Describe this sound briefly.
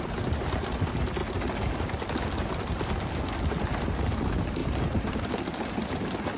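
Steady rain-like spatter of a tuna boat's water sprays and splashing sea, over a steady low rumble.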